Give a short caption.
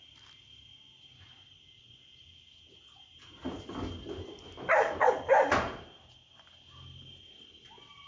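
A dog barking in several runs of quick barks.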